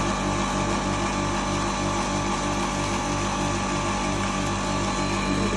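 Double-chamber maize grinding machine running steadily while grinding dried corn kernels from its hopper: a constant motor hum with a low throb repeating several times a second.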